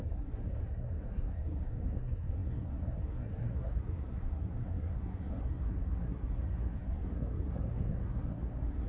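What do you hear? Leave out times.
Cab interior of a Volvo FH truck cruising at motorway speed: a steady low engine and road drone.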